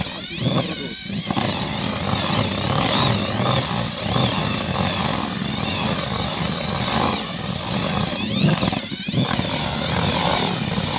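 Cordless drill spinning a paddle mixer through sifted dry earth in a plastic bucket, a steady motor whine that wavers in pitch as the trigger is eased. It slows briefly twice, near the start and about nine seconds in.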